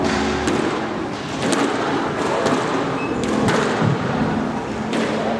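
Squash ball hit back and forth with racquets, cracking off the strings and the front wall about once a second, over the steady background noise of the court hall. The hits stop about four and a half seconds in.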